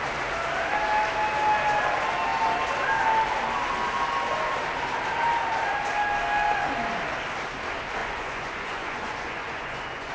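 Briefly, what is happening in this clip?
Audience applauding and cheering, with short whoops over the clapping.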